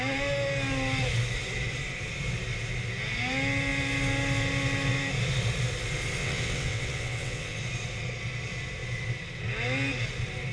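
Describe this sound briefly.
Two-stroke snowmobile engine under way, its pitch rising and falling as the throttle is opened and eased off again and again.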